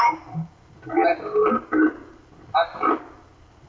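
A person's voice from the video clip being edited, played back in three short bursts with pauses between, over a faint steady hum.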